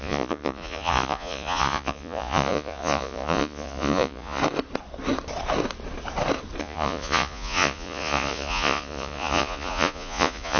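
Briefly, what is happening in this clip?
Close-miked crunching and chewing of chunks of freezer frost, a dense, unbroken run of crisp, crackling bites.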